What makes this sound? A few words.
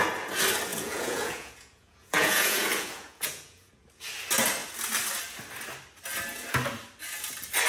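shovel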